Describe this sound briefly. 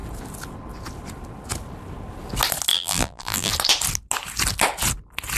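Thick clear slime being stretched, folded and squeezed by hand, giving irregular clicks and pops as trapped air breaks.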